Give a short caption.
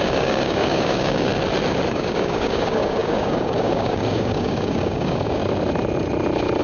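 Rupp minibike's small engine running under way.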